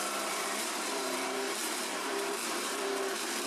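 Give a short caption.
1968 Honda RA301 Formula One car's V12 engine idling during warm-up, a steady high-pitched running note that rises and dips a little in pitch.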